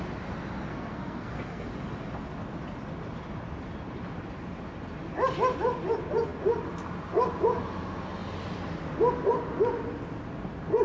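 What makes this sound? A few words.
dog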